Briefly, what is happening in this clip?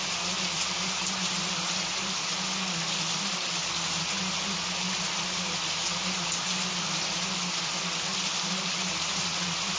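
Steady, even rain falling, a constant hiss with the odd louder drop ticking through it and a low steady hum underneath.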